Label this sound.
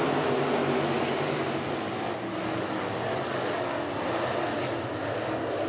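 race cars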